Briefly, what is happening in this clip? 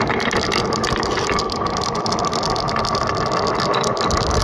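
Glass marbles rolling down a wooden marble run: a steady rolling rumble full of clicks as the marbles knock against the wooden track and each other.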